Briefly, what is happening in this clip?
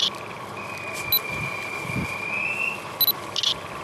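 Single-lens reflex camera shutters clicking several times, often in quick pairs, over a steady background hum.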